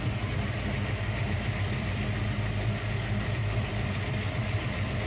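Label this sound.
car engine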